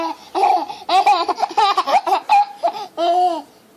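A baby laughing hard in a run of about six high-pitched bursts of giggles and squeals, falling quiet briefly near the end.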